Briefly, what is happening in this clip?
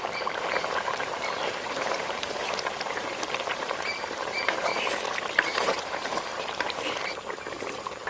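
Potato curry in thick coconut milk bubbling and popping at a boil in a clay pot.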